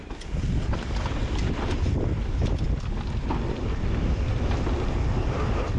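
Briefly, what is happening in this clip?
Wind buffeting the camera microphone of a downhill mountain bike descending the course, with frequent knocks and rattles from the bike over the rough trail.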